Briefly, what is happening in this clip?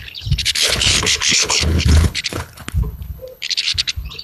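European goldfinches landing and feeding at a pile of sunflower seeds.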